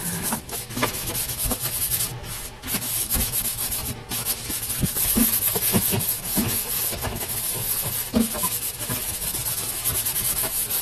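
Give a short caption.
Soapy sponge squeezed and rubbed in sudsy water, giving faint irregular wet squelches and popping lather.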